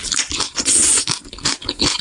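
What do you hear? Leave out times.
Close-miked chewing of a big mouthful of black bean noodles with green onion kimchi: loud, continuous wet smacking with crisp crunches from the kimchi stalks.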